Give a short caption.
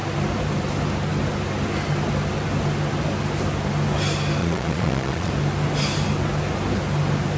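Steady low hum of a window air conditioner.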